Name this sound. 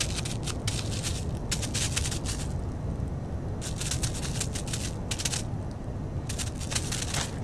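animal footsteps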